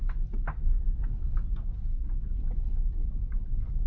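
Taxi driving over a rough, rocky mountain road: a steady low rumble with irregular loud knocks and rattles as the vehicle jolts over stones.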